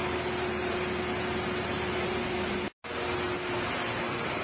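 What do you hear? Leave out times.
Steady, loud drone of heavy construction machinery running in a tunnel, with a steady hum through it. It matches a concrete transit mixer truck and shotcrete equipment at work.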